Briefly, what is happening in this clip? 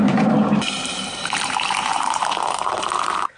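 Klarstein glass electric kettle rumbling as it comes to the boil.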